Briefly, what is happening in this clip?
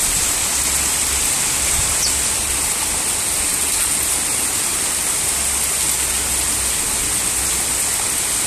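Heavy rain falling steadily: an even hiss, with a few louder drop ticks here and there.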